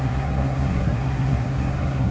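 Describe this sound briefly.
A steady, loud, low machine hum, engine-like, with faint thin whining tones above it; it holds constant throughout.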